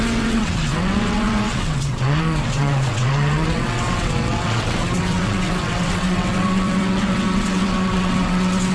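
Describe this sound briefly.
Racing car's engine heard from inside the cabin, held at high revs with several brief drops in revs that climb straight back up, over a constant rush of tyre and road noise.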